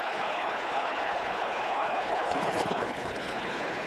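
Steady stadium crowd noise: the even din of a large football crowd, no single voice standing out, with a few faint clicks.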